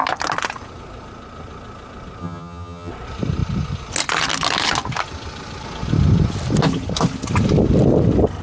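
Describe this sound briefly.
A car tyre rolling slowly over sealed packets of crackers and crisps, crushing them: the packets crinkle and the snacks inside crunch and crackle in several bursts, with quieter stretches of the tyre rolling over grit in between.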